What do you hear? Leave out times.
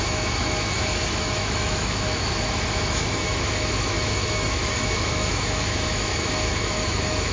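Steady mechanical drone of airport ramp machinery, with several high steady whines over it.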